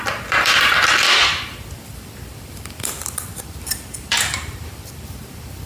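Small plastic toy lipstick tubes being handled and uncapped: a few sharp plastic clicks and rattles, the loudest about half a second in, then lighter clicks a few seconds later.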